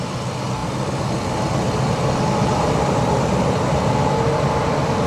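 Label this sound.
siren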